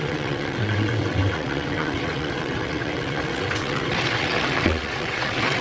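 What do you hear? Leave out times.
Water boiling in a stainless steel pot as chopped Portuguese cabbage (couve penca) is put in and stirred.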